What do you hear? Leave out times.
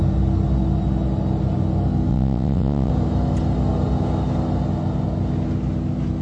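Deep drone of a dance performance's sound score.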